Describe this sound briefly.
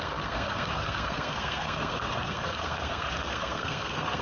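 Water running steadily at a micro-hydro stream intake.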